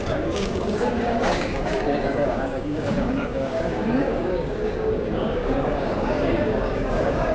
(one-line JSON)
{"title": "Girón, Santander. Tabacalera", "date": "2010-02-07 06:06:00", "description": "Santader es una zona productora de Tabaco, en las tabacaleras se negocian las distintas clases de hojas, si son para el exterior o para el relleno. El audio es el ambiente de negocios boca a boca.", "latitude": "7.07", "longitude": "-73.17", "altitude": "696", "timezone": "America/Bogota"}